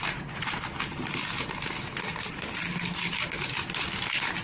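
A foil sachet of Magic Sarap seasoning crinkling as it is handled, with many small irregular crackles.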